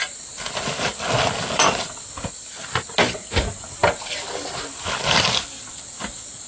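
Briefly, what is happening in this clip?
Steady high-pitched chirring of insects, with scattered clicks and rustles in the foreground.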